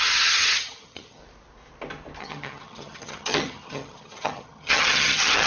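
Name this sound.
power tool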